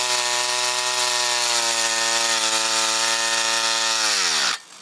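Two-stroke string trimmer engine running steadily on straight gasoline with no oil. Its pitch sags a little, then falls sharply and the engine stops dead near the end as the unlubricated piston seizes in the cylinder.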